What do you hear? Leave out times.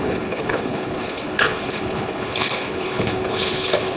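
Large tailoring scissors snipping through suit fabric backed with fusing paper: a series of short, irregularly spaced snips with the cloth rubbing and rustling between them.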